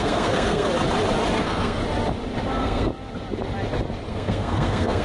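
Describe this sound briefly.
Passenger train running along the track, heard from a carriage window: a steady rumble and clickety-clack of the wheels on the rails.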